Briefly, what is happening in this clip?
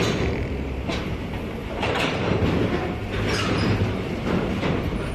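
Intercity diesel coach buses maneuvering at close range.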